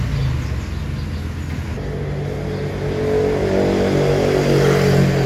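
A motor vehicle engine running, a steady hum that grows louder from about three seconds in, peaks near five seconds, then eases slightly.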